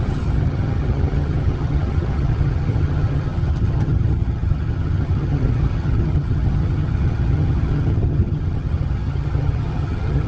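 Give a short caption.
Road and tyre noise inside the cabin of a Waymo Jaguar I-PACE electric car driving on city streets, a steady low rumble.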